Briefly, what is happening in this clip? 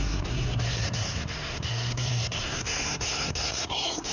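Steady hiss of noise spread evenly from low to high pitches.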